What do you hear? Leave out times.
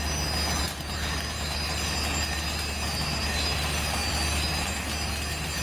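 Mobile flash butt rail welding machine welding a rail joint: a loud, continuous crackle of flashing as current arcs across the rail ends.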